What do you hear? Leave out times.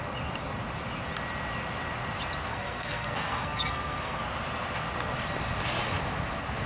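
Steady low outdoor rumble, with short high bird chirps now and then and a few faint clicks.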